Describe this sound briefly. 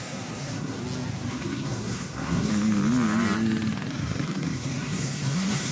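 Classic off-road motorcycles racing on a dirt motocross track, several engines revving up and down as riders come over the hill one after another.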